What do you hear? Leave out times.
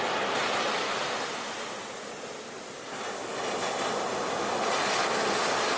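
Sea waves breaking, the surf swelling and fading several times as each wave comes in and washes back.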